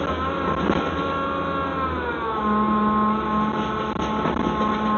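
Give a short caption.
Cummins ISL diesel engine of a 2007 Gillig Low Floor transit bus, heard from inside the cabin: idling steadily.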